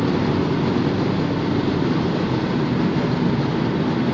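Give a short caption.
In-cabin noise of a BMW 220d xDrive Gran Coupe cruising at motorway speed: steady tyre and wind noise with a low drone.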